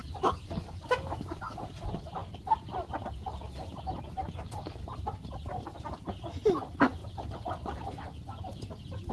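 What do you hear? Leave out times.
A flock of domestic ducks crowding around feed, calling and pecking, with many small clicks.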